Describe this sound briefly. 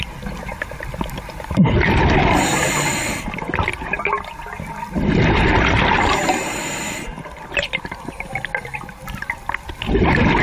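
A diver breathing through an underwater regulator.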